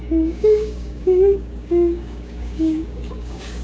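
A young girl humming a few short notes of a tune, about six brief notes over the first three seconds, then quiet.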